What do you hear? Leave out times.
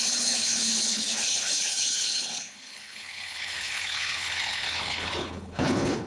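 Electric angle grinder running against metal.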